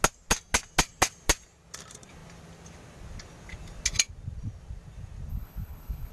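Six sharp metal taps, about four a second, as pliers strike the pin and lock on a drum-type parking brake shoe. A quick double click follows about three and a half seconds in, then faint handling rumble.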